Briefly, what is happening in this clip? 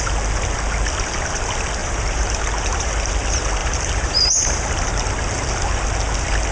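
Calm outdoor ambience: a steady low rumble under a faint hiss.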